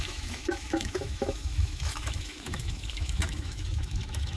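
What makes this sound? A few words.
pouring water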